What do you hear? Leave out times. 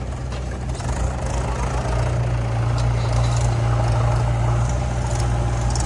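Diesel engine of a JCB 3DX backhoe loader running steadily, its low drone shifting in pitch a few times, with a Mahindra 475 DI tractor's diesel engine running alongside in the later part.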